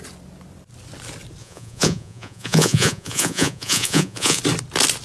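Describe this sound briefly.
Slime being squeezed and pressed by hand, giving runs of sharp, sticky crackles and pops. These come in spells, with quieter stretches between them.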